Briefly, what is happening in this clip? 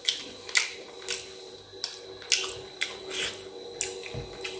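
Eating dal and rice by hand: irregular wet clicks, smacks and squelches of chewing and of fingers squishing the rice.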